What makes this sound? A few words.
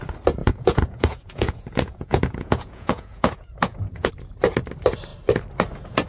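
spoon and bowl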